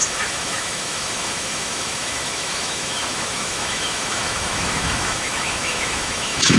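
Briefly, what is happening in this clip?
Gould's wild turkeys calling.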